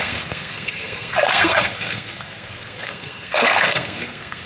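Two short splashes of shallow muddy water, about a second and a half and three and a half seconds in, as a bamboo fish trap is shifted in the water.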